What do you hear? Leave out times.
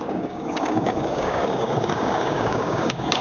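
Skateboard wheels rolling hard over paving stones, with sharp clacks of the board being popped and landed.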